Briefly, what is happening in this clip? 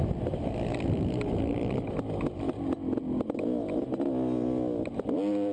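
Honda CR500's 491 cc two-stroke single-cylinder engine under race throttle, its pitch climbing and falling again and again as it is revved hard, shifted and backed off round a motocross track.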